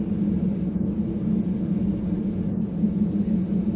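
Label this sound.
spray gun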